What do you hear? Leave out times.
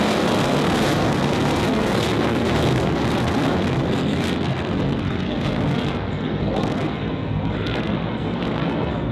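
F-35B Lightning II's single Pratt & Whitney F135 turbofan roaring in a display flypast.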